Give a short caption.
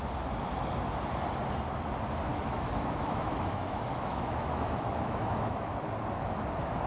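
Steady road traffic noise.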